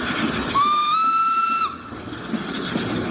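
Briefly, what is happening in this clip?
Narrow-gauge train carriages running along the track behind the Garratt K1 steam locomotive: a steady rumble with the clatter of wheels over rail joints.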